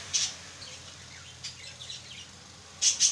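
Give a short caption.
Pet lutino rosy-faced lovebirds chirping: short, sharp calls scattered through.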